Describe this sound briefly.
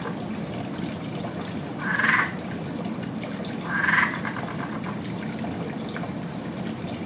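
A frog calling.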